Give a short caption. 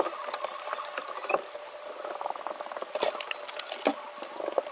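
Utility knife blade carving shavings off a small block of wood while the chamfers of a tiny lure body are cut: faint scratchy scraping with scattered clicks.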